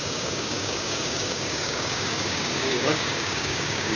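Heavy rain pouring onto a paved street and parked cars: a loud, steady, even hiss of water. A woman's voice says one word about three seconds in.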